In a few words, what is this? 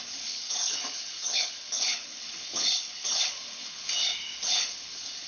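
spatula stirring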